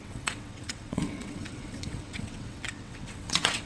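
A few faint, sharp clicks, with a quick cluster near the end: an ejector pin pushed into a Huawei Mate 20 Lite's SIM slot and the SIM card tray popped and slid out.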